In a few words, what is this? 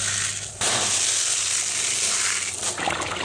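mallet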